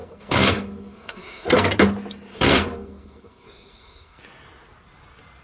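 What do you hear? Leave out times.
A diesel injector nozzle popping on a hand-lever nozzle tester.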